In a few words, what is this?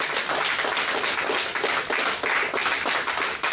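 clapping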